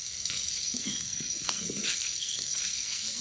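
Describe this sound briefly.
Marinated tenderloin barbecue sizzling faintly on a small portable grill, with a few light clicks. A steady high-pitched tone runs in the background.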